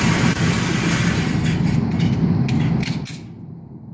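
A handgun being handled and readied: a few short clicks from about halfway through to near the end, over a steady low rumble that drops away suddenly late on.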